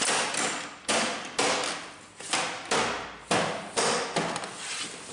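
Plastic side panel of a Canon inkjet printer being pressed and fitted onto the printer body by hand: a series of about eight short plastic knocks and scrapes, roughly one every half second, getting fainter toward the end.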